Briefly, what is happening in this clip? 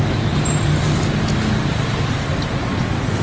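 Steady road traffic noise: motor vehicle engines running close by, with a continuous low hum.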